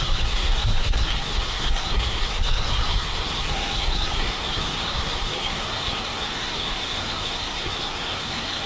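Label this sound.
car engine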